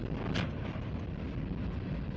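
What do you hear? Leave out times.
Freight train of covered hopper cars rolling past: a steady noise of steel wheels on rail.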